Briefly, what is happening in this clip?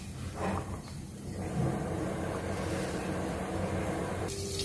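Oil heating in an unglazed clay pot.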